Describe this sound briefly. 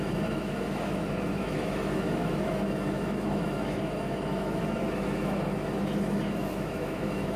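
Laser engraving machine running as it marks lettering into a metal camera housing: a steady mechanical hum and whine with several held tones.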